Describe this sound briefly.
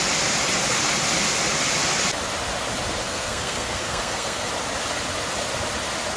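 Mountain stream waterfalls pouring over boulders into a pool: a steady rush of falling water. Its tone and loudness change abruptly a few times.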